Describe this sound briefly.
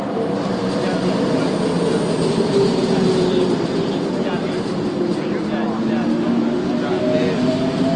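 A SkyTrain rapid-transit train passing at the station.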